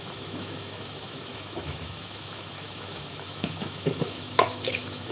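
Blended chili sambal paste sizzling in hot oil in a wok. From a little past halfway, a metal ladle stirs it, giving several sharp clicks and scrapes against the pan.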